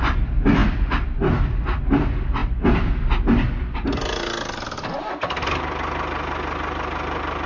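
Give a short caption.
Small toy motor running.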